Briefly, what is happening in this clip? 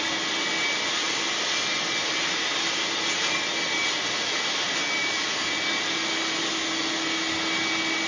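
Shop vacuum running steadily, its hose sucking packed dirt and nesting debris out of a lawn tractor engine's plugged cylinder cooling fins. A steady tone in its whine comes and goes as the nozzle moves over the debris.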